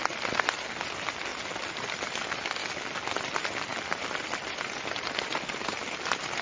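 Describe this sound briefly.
Rain pattering steadily.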